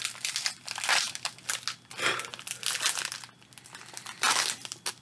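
Crinkly plastic snack wrapper being crumpled and torn at, partly with the teeth, in a struggle to get it open: a run of sharp crackles, with a louder tearing burst near the end.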